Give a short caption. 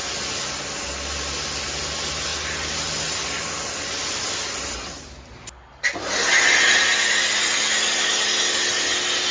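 Electric pressure washer running over the steady hum of its pump.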